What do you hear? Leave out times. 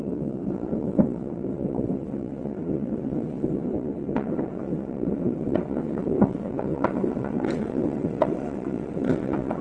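Many fireworks going off across a city.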